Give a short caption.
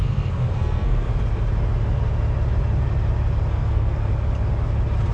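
Cat C15 diesel engine of a Peterbilt 389 semi truck running while driving, a deep steady rumble whose pitch and strength change in steps several times.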